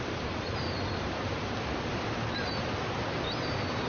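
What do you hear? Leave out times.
Surf washing up a beach as a steady rush of noise, with a few faint high chirps.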